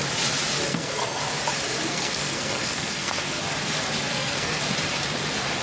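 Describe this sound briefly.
Pad thai rice noodles, chicken and egg sizzling steadily in a hot wok over a gas burner while being tossed with tongs, with occasional light clicks of the tongs against the pan.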